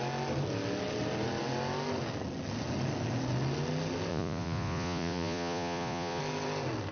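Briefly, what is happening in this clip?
Several demolition derby cars' engines revving hard over and over, their pitches rising and falling and overlapping, over a steady noisy rush.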